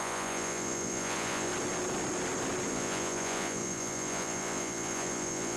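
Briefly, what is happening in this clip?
Electric motor and propeller of a Multiplex EasyStar RC plane running steadily in flight, heard through a camera fixed inside the fuselage: a constant hum with a high whine above it, under heavy wind rush over the microphone. Very loud and overdriven throughout.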